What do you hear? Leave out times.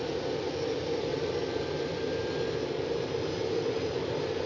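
An engine running steadily, a constant drone with a faint steady whine over it.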